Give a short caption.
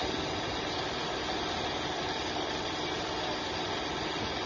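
High-pressure insulator-washing rig running steadily: a constant engine drone under the hiss of a water jet spraying porcelain substation insulators.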